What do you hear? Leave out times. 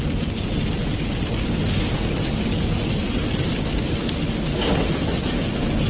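Steady road noise of a car driving fast on a soaked highway in heavy rain, heard from inside the cabin.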